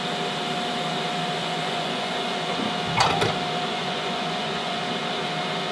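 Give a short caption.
An electric motor, such as a fan, running steadily with a constant whine.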